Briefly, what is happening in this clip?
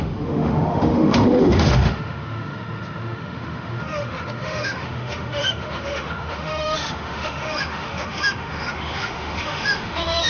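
Many black-legged kittiwakes and common gulls calling over and over.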